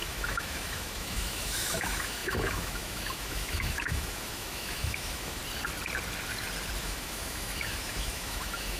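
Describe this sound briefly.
Small choppy waves lapping and splashing against a plastic kayak hull, with a few low thumps of the hull meeting the water.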